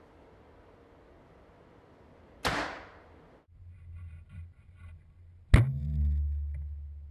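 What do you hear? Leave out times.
A 2012 PSE Vendetta DC compound bow, set at about 64.5 pounds, being shot.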